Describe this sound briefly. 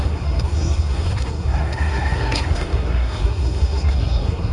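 Birds calling outdoors.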